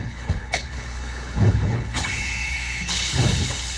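Cab interior of a 1928 Kawasaki-built wooden Hankai tram: a steady low hum with a few low rumbles, a brief two-pitched tone about two seconds in, then a hiss from about three seconds in.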